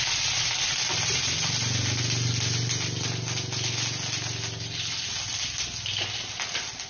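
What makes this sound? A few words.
frying pan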